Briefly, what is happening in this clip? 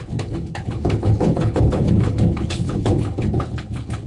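A tabby cat pawing and rubbing at a mirror, its paws squeaking and bumping rapidly against the glass.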